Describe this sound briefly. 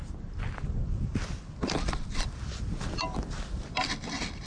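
Wind rumbling on the microphone.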